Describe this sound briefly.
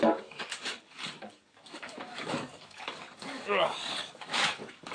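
Handling knocks and clatter as a camera is set down and things in a cramped shed are shifted to get a dirt bike out.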